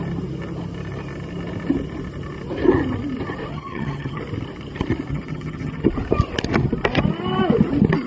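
Puppies growling and yelping as they wrestle: a short growl about two and a half seconds in, then a rapid run of growls and yelps over the last two and a half seconds.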